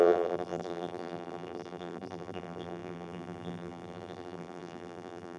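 A train whistle sounds once, a chord of several notes that starts suddenly and fades away over about two seconds. Small birds chirp repeatedly throughout.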